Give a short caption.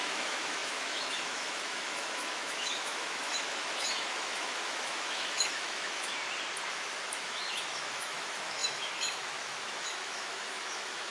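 Outdoor ambience.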